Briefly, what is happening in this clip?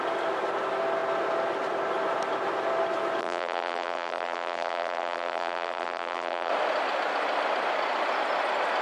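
Steady cabin noise inside an Isuzu Gala highway coach: a hum with a faint wavering whine.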